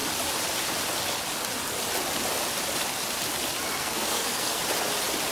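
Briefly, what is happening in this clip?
Steady rush of running water, even and unbroken, with no distinct splashes.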